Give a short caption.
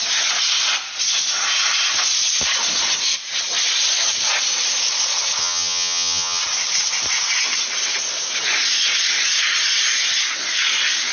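Compressed-air blow gun hissing as it blasts rinse water off the engine bay, with a few brief breaks and spurts where the trigger is released and squeezed again.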